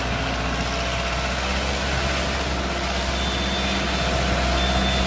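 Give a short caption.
Mini skid steer loader's engine running steadily under work.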